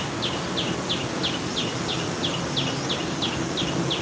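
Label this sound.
animal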